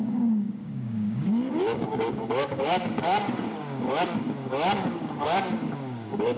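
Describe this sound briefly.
A parked sports car's engine being revved. First comes one slower rise and fall in pitch.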